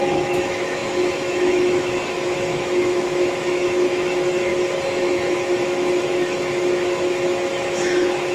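Printronix P8220 line matrix printer running while it initializes after power-on: its cooling fan gives a steady hum with two constant tones over an even airy noise.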